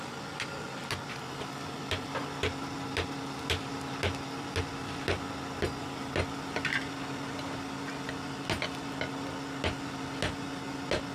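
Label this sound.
hammer on anvil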